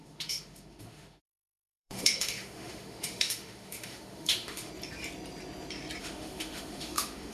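Spoons clinking and scraping against metal bowls while eating, as scattered light clicks over a steady low hum. All sound cuts out briefly about one and a half seconds in.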